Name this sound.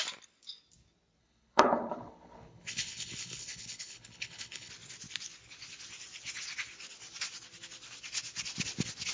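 hair rubbing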